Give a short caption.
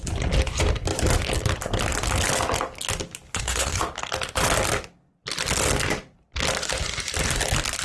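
Clear plastic bag crinkling and rustling as it is handled and pulled off a keyboard box, in bursts with a few short pauses.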